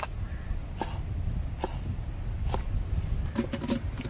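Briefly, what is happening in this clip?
Raw fish chunks being tipped from a steel bowl into a large metal pot: scattered knocks.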